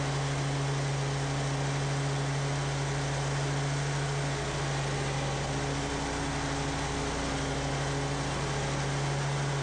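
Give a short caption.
Toro Z-Master 4000 zero-turn mower's engine running at a steady, even speed while mowing grass, a continuous loud hum with no change in pitch.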